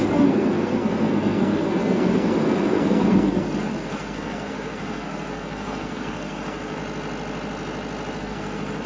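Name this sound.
sawmill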